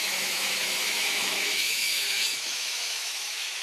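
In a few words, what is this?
rotary tool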